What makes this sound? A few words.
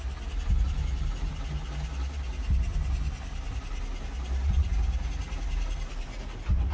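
film score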